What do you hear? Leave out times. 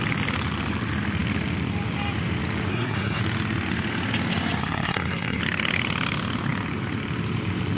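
A long column of cruiser and touring motorcycles rumbling past one after another, their engines blending into one continuous drone.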